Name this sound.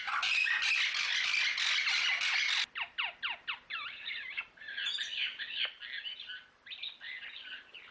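parrot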